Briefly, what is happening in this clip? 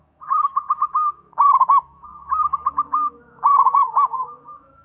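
Zebra dove singing.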